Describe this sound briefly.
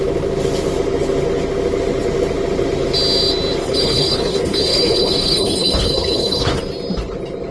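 Mercedes Conecto G articulated bus's OM457LA six-cylinder diesel heard from inside the cabin, first running steadily at a stop.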